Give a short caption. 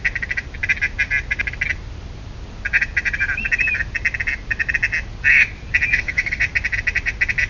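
A dense, continuous chorus of high, fast-pulsing animal calls, broken by short gaps.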